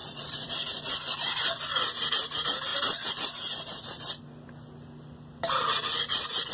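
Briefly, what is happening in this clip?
A Mercer nakiri blade of X30Cr13 steel is stroked quickly back and forth on a wet 320-grit Shapton Pro whetstone to raise a burr, making a rhythmic gritty rasping.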